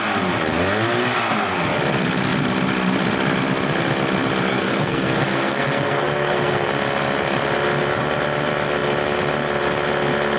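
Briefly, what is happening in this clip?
Evinrude 35 hp two-stroke outboard running with its cowling off.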